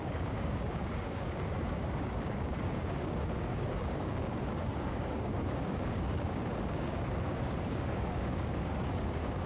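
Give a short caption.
Open-cockpit cabin noise of a 1940 Waco UPF-7 biplane in level flight: a steady rush of slipstream wind over the microphone blended with the drone of its Continental W-670 seven-cylinder radial engine.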